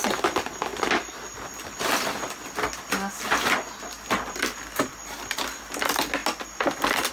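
Packaging of a makeup set being handled and opened: rustling with a run of sharp clicks, the loudest about a second and a second in, and a quick cluster near the end.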